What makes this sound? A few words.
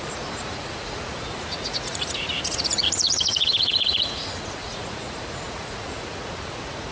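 songbird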